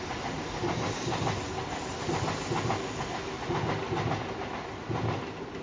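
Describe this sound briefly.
Electric train passing.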